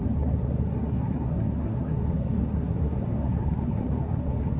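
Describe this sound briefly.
Electrolux EWT1567VIW top-loading washing machine spinning its drum at a steady speed, a loud, even motor hum and whir with no pauses or changes in speed.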